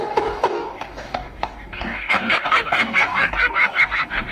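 A man laughing hard. From about one and a half seconds in it becomes a high-pitched, rhythmic cackle of about five bursts a second.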